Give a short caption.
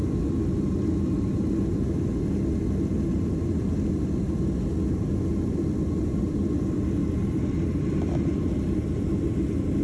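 Steady rumble of a jet airliner heard from inside the cabin.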